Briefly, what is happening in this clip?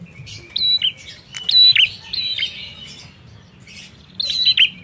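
Prenjak songbird singing steadily.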